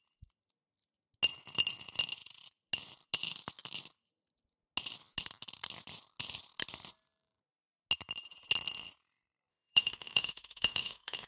Recording of some coins falling into bowl. Recorded with a SM-58.